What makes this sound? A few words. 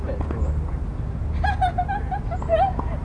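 tennis ball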